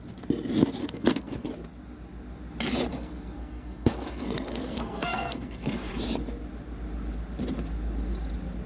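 Handling noise on a workbench: scattered scrapes and light clicks, over a low steady rumble that grows a little louder near the end.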